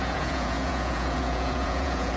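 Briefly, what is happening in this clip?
Tractor engine running steadily under load, pulling a super seeder through rice stubble: a constant, even drone with no breaks.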